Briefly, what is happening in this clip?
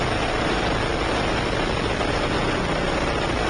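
Engine of a 9 hp indoor racing kart heard close up from on board, running hard under a heavy rush of noise, its pitch rising and falling as the driver works the throttle through the corners.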